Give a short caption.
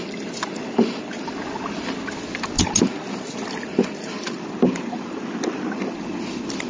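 A small canoe being paddled: a steady swish of water, with the paddle knocking against the hull now and then.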